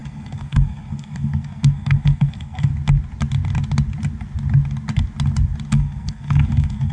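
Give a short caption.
Raindrops hitting a GoPro Dome housing over the camera, heard right at the microphone: a dense, irregular patter of small taps over soft low thuds.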